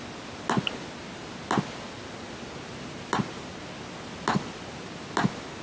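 Six sharp single clicks of a computer mouse button, spaced about a second apart, as items are picked from an on-screen menu.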